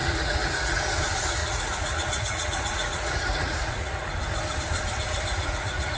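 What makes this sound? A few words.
wood lathe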